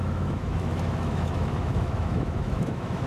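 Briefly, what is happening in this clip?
Side-piped 327 cubic-inch V8 of a 1966 Corvette L79 running under way, heard from the car on the move.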